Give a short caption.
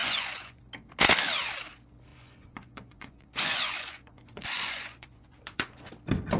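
Impact wrench spinning off left-hand-threaded lug nuts from a truck's rear wheel, in about six separate bursts.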